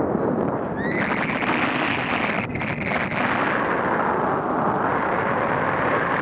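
Wind rushing and buffeting over a paraglider pilot's camera microphone in flight: a loud, steady rush.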